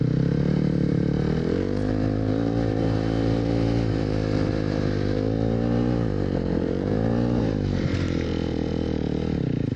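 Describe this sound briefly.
Engine of a snow vehicle ridden through deep snow, its pitch rising and falling again and again as the throttle is worked.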